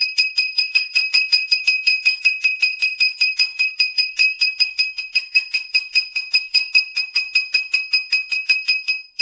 Sound effects > Other
Glass applause 26
applause, cling, clinging, FR-AV2, glass, individual, indoor, NT5, person, Rode, single, solo-crowd, stemware, Tascam, wine-glass, XY